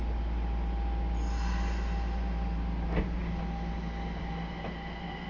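Nagoya Municipal Subway 2000 series train running, heard from inside the car: a steady low rumble with a few held tones and a single knock about three seconds in.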